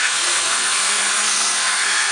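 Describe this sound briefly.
Fire Ant belt grinder running with a steel sword blade pressed against its abrasive belt.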